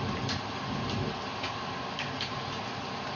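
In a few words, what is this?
spatula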